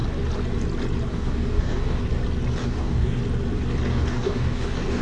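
Small boat's outboard motor idling steadily, with water splashing and lapping around the hull.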